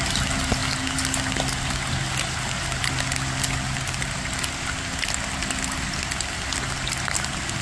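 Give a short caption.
Light rain falling, scattered drops ticking on water and leaves over a soft steady hiss, with a faint low hum underneath.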